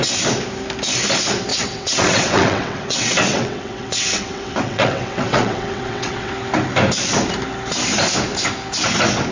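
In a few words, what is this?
packaging machine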